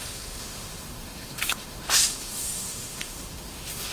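A lemon half squeezed by hand, its juice splashing and dripping into a camping mug of liquid, with two short squelching bursts a couple of seconds in, the second the loudest.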